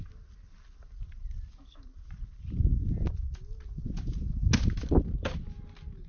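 A run of sharp snaps or cracks, about five, the loudest in the second half, over a low rumbling handling noise.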